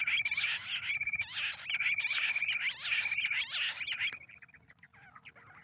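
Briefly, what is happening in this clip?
Recorded quail calls played through a loudspeaker as a hunting lure: a fast, dense chatter of calls with a steady high whistle-like tone running through long stretches.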